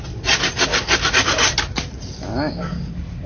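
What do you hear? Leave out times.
Hand saw cutting through a bougainvillea branch in several spells of quick back-and-forth strokes, with short pauses between spells.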